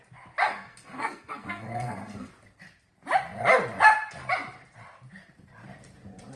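A Standard Schnauzer and two toy poodles play-fighting: sharp barks with low growling between them, a quick run of barks about halfway through, then quieter scuffling.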